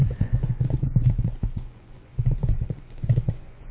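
Typing on a computer keyboard: a quick run of key presses, with short pauses about two and three seconds in.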